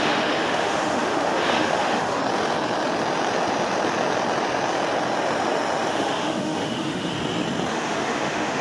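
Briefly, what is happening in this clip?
Handheld gas torch burning with a steady hissing flame as it is played over a steel hatchet head.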